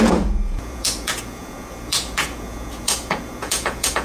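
An air fryer basket is pushed shut at the start. Then the buttons on the Ninja air fryer's control panel are pressed to set the cooking time and temperature, giving about eight sharp clicks, mostly in pairs.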